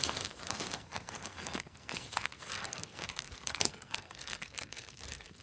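Clear plastic bag crinkling and rustling as it is handled, with irregular crackles throughout.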